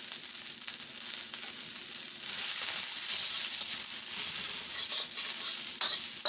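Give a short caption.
Chopped cabbage sizzling in a hot steel wok while a metal spoon stirs and tosses it, scraping and clicking against the pan.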